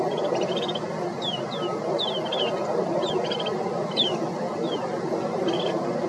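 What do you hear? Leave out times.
A flock of snow buntings calling: many short, falling whistled notes mixed with brief buzzy trills, overlapping at an irregular pace, over a steady low background rumble.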